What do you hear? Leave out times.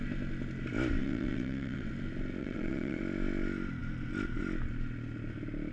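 Dirt bike engine accelerating through the gears, its pitch climbing and dropping back at each gear change several times.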